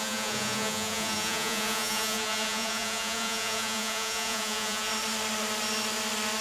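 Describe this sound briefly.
Quadcopter's EMAX 2306 brushless motors spinning Gemfan 7-inch two-blade props, humming steadily as it hovers, a buzz of several steady tones that shift slightly in pitch.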